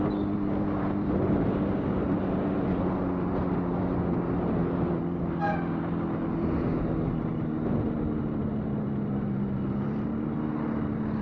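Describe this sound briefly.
Freshly rebuilt Yamaha RD350 two-stroke parallel-twin engine running under way.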